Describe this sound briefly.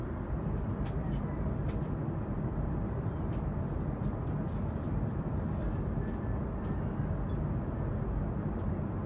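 Steady in-flight cabin noise of a Boeing 787-9 airliner at cruise: the even low rush of engines and airflow heard from a passenger seat.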